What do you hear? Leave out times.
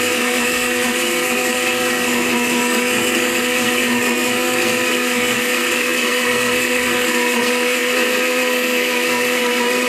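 Electric countertop blender running at one steady speed, blending a thick smoothie of peanuts, banana, egg and milk.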